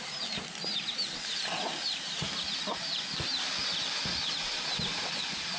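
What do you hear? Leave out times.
Frog meat being stirred with two wooden spatulas in a wide aluminium pan over a fire: scattered scrapes and knocks of wood on metal over a soft sizzle. Many quick high chirps sound in the background.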